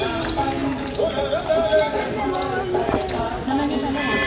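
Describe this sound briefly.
Indistinct voices of a small group talking as they walk, over light, regular footstep taps on paving.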